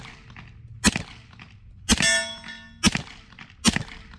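Suppressed pistol fired five times, about one shot a second, each shot followed by the clang of the bullet striking a steel target plate. The third hit rings the plate longest.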